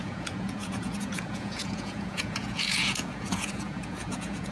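Folded greeting-card paper being creased and pressed into a small box by hand: scattered faint ticks and rustles, with a short louder crinkle about two and a half seconds in.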